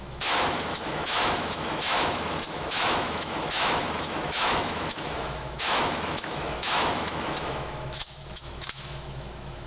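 Winchester 1300 Defender pump-action shotgun firing about eight shots in quick succession, roughly one a second, each blast ringing on in the echo of an indoor range. A few quieter sharp cracks follow near the end.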